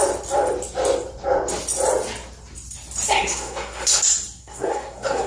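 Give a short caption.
Young Labrador retriever whining and yipping in quick runs of short calls.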